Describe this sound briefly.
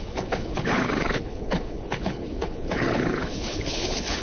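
Namib Desert horses grazing: repeated crisp crunches and rips as dry bushman grass is cropped and chewed.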